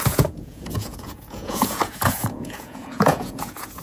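Hands handling a cardboard box and its paper and plastic-film packaging: soft rustling and a few light taps, with one sharper click a little over three seconds in.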